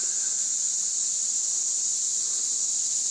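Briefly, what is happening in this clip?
Steady, high-pitched chorus of insects, unchanging throughout, with a few faint ticks.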